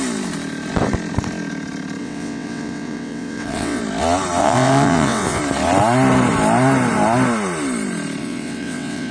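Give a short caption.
Two-stroke gasoline chainsaw idling steadily.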